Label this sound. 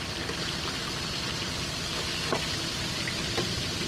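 frying food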